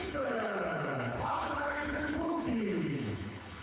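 A man's voice calling out in long drawn-out cries, each sliding down in pitch, as the race finishes.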